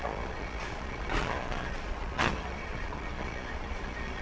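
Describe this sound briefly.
Bowling alley noise: a steady rumble of bowling balls rolling down the wooden lanes.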